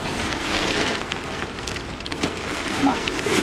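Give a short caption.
Plastic garbage bag full of shredded paper rustling and crinkling as it is handled.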